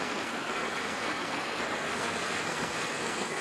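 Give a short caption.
Freight train cars rolling past close by, a loud, steady noise of wheels running on the rails.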